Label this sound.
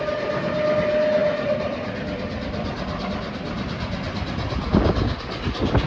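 steam locomotive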